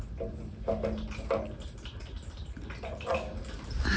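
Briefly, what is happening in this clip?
Water dripping slowly from a radiator drain-off valve into a collecting bag, small scattered drips as the radiator drains slowly.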